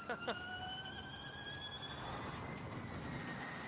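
Gen2 Formula E car's electric drivetrain whining, a high whine of several tones rising slowly as it accelerates. About two and a half seconds in it falls away to quieter track noise with a faint steady tone.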